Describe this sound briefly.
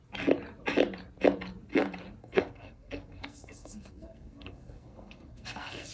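Chunks of compressed cornstarch being bitten and chewed.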